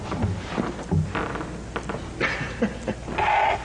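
Scattered knocks, clicks and rustling of a person settling in at a lectern, handling papers and the microphone.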